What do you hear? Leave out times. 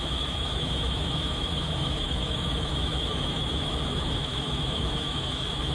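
Indoor skydiving wind tunnel running.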